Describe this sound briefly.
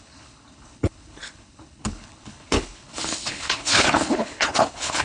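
Handling noises on a tabletop: a few light clicks and knocks of small plastic model parts being picked up and set down.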